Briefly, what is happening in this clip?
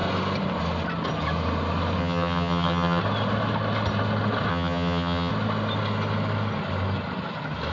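Heavy diesel earthmoving machinery running steadily.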